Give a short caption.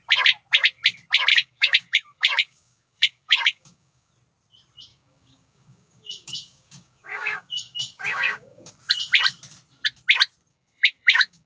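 Female common quail calling.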